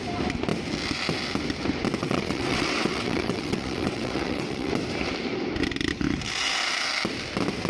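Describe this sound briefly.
Aerial fireworks display: a continuous, rapid barrage of bangs and crackling from shells bursting, over a steady rumble.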